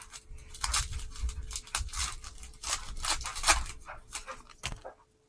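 Foil trading-card pack (Donruss Optic basketball) being torn open and crinkled by gloved hands: a quick run of ripping and crinkling noises with one sharp crack near the end, stopping about five seconds in.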